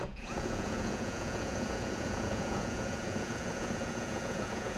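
Cordless drill turning a 5/16-inch bit through a license plate into the metal bumper behind it, enlarging a pilot hole. A short spurt, a brief pause about a quarter-second in, then steady drilling.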